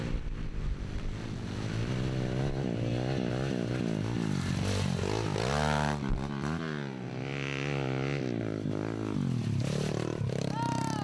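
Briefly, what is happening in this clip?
Small pit bike engines revving, their pitch climbing and falling again and again as the throttle is worked through mud, with several bikes passing one after another.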